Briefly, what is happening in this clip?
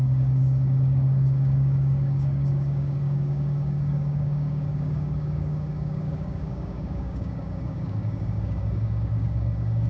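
Inside the cabin of a CRJ-700 regional jet, its rear-mounted GE CF34 turbofan engines run at low ground power with a steady low hum.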